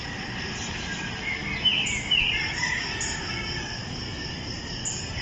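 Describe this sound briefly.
Outdoor ambience of insects trilling in steady trains of rapid high pulses, with a few short bird chirps.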